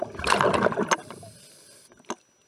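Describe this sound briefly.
Underwater sound of a scuba diver breathing.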